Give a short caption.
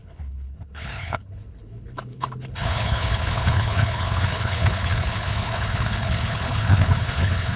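Drill spinning a rubber adhesive-eraser wheel against painted truck bodywork, rubbing off pinstripe decals.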